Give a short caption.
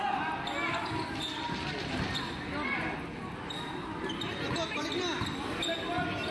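A basketball being dribbled and bounced on a painted court floor during a game, a run of short thuds, under a steady layer of spectators' voices and shouts.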